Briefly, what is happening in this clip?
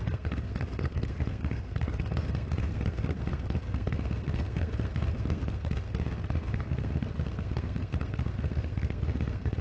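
Harley-Davidson Forty-Eight's air-cooled 1200 cc V-twin running through a Vance & Hines exhaust while riding, a steady stream of rapid, lumpy exhaust pulses with a deep low end.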